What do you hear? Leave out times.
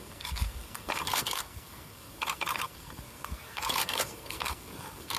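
Camera shutters firing in short rapid bursts, about ten bursts of quick clicks with quiet between them.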